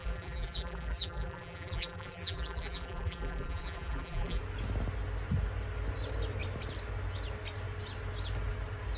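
Newly hatched baby chicks peeping: short, high-pitched chirps coming in bursts, over a steady low hum. A brief bump sounds about five and a half seconds in.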